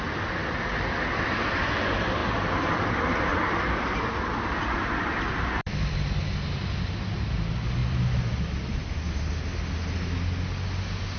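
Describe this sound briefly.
Steady city street traffic: cars driving past on the road.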